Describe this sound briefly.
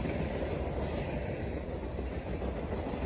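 A Norfolk Southern freight train passing.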